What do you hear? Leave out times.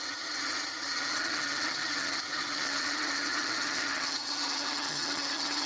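Ryobi cordless drill boring a bolt hole through the wooden arm of a frame saw.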